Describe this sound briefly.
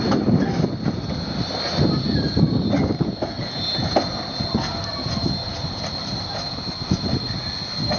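Freight train of enclosed wagons rolling past.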